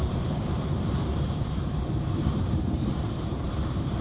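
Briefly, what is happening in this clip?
Steady low road and engine rumble heard from inside a vehicle cruising on a highway.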